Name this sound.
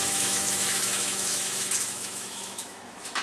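frying bacon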